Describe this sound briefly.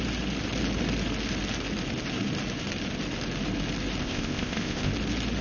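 Car driving through deep standing flood water in a heavy downpour, heard from inside the cabin: a steady rush of tyre spray and rain hitting the bodywork and windscreen over a low engine rumble.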